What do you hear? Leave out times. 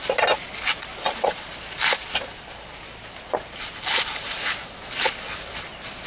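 Irregular light knocks and short rustling scrapes as bundles of green vegetable stalks are handled and laid on a wooden chopping block.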